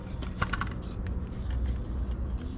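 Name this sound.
power tool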